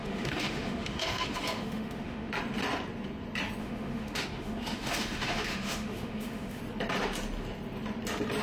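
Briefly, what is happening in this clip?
Metal costume jewellery being handled and set down: about a dozen light clicks and clinks spread irregularly, a couple of them with a brief ring.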